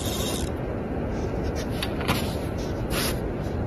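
Steady low rumble of wind and water at the shoreline, with a few short scraping, rustling sounds: a longer one at the start and brief ones about one and a half and two and a half seconds in.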